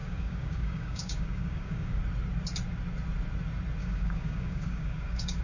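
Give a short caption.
Five light, sharp clicks at uneven intervals, most of them doubled like a button's press and release, over a low steady hum.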